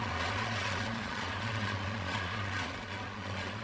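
Railway ballast tamper working, its engine and hydraulics giving a steady hum while the vibrating tamping tines work into the crushed-rock ballast with a gritty grinding noise. A few sharp knocks stand out, about half a second in and near the end.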